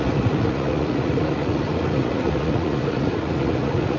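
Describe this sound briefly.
Steady low rumble and hum inside a parked car's cabin, with no sudden sounds.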